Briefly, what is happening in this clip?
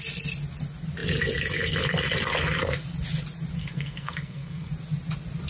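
Hot water poured from a stainless steel kettle into a glass teapot over loose herbs in its infuser basket, a splashing pour heard in a few separate spells.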